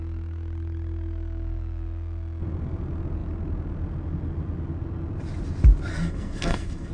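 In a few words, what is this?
knocks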